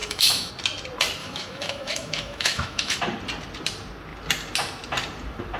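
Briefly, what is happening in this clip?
Small clicks and ticks of a screwdriver and a plastic wall switch being handled while a wire is fastened into the switch's terminal.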